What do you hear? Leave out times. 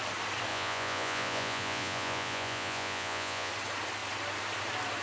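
Steady rushing noise of wind and choppy sea water, with a low steady hum underneath.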